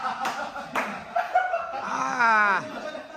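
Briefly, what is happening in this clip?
A group of people laughing.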